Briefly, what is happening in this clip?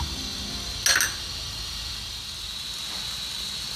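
Butter sizzling as it melts in a hot nonstick frying pan, a steady light hiss.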